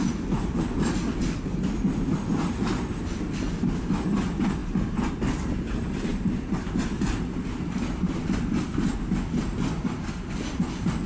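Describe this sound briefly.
A container freight train of loaded intermodal flat wagons rolling past at close range: a steady rumble of wheels and wagons, with frequent sharp clacks of the wheels on the rails.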